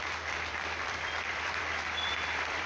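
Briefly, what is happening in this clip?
Audience applauding a school wind ensemble after a performance: dense, steady clapping.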